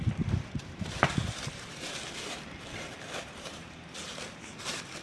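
Clear plastic sheet crinkling and rustling as it is pulled and tucked over a wooden box, in uneven bursts, with a few low handling bumps near the start and one sharp click under one and a half seconds in.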